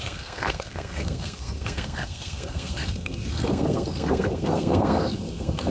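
Ice skate blades scraping and gliding over outdoor ice: a steady hiss like white noise, broken by short scrapes of the strides, over a low rumble of wind on the microphone. The hiss grows louder about halfway through.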